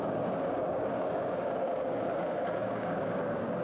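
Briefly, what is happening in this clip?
Skateboard wheels rolling steadily over smooth concrete on a single push, a continuous even rolling noise with no breaks. The board is running on worn-in, dirty bearings.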